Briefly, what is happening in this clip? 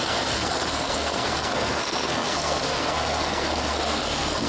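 Water running steadily through a shallow fish pond as it is drained, with small splashes from wading and a landing net.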